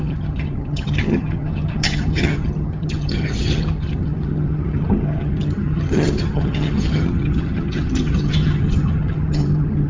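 Slurping and chewing of saucy fried Hokkien prawn noodles eaten off a fork: irregular wet smacks and sucking clicks from the mouth, over a steady low hum.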